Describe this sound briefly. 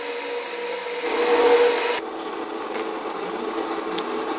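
Small metal lathe running.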